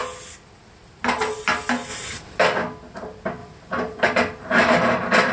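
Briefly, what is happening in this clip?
Irregular metal clanks, knocks and scrapes as a 10-litre steel jerry can and its metal fittings are handled.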